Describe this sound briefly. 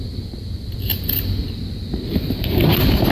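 Rubber neck seal being stretched and handled with scissors at hand: a couple of faint snips.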